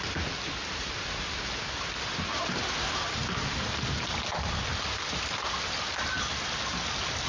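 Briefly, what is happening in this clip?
Steady heavy rain falling on leaves and a slate roof.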